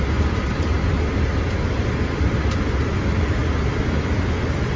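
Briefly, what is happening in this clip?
Steady rushing flight-deck noise of a Boeing 787 in the climb.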